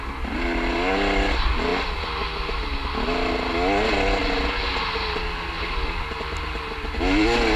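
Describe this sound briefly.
Dirt bike engine ridden along a rough trail, revving up and dropping back again and again.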